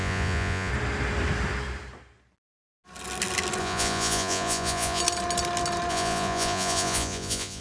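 A steady noise fades out, then a brief silence, then the whirring run of a film reel spinning on a flatbed editing machine: a steady whine of a few tones with rapid fine clicking, which stops near the end.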